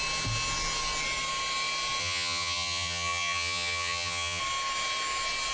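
USB-powered mini keyboard vacuum cleaner running steadily: its small motor gives a constant high whine over a hiss of air rushing out through its vent.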